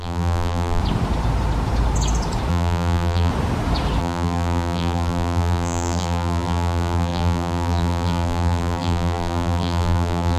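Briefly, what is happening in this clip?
Asian brown flycatcher singing.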